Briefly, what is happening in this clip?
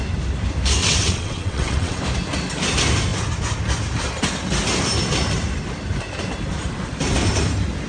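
Empty intermodal well cars of a freight train rolling past close by.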